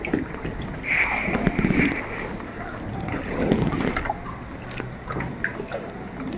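Kayak paddle strokes in calm water: irregular sloshing, swishing and small splashes as the blade dips and pulls, with water lapping at the hull.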